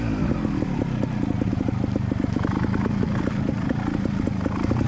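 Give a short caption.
Trials motorcycle engine running at low throttle through a rocky section.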